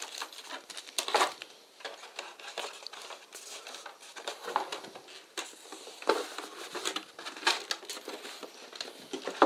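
Unpacking handling noise: plastic packaging rustling and crinkling, with short irregular clicks and taps as cables and a molded plastic tray are moved about.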